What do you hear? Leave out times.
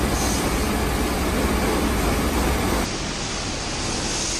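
Pressure washer (jet wash) spraying the bodywork of a bus at close range: a steady loud hiss of water on panels.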